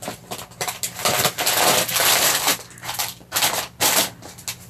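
Irregular rustling and scratchy clicks, densest in a stretch of steady rustling from about one to three seconds in.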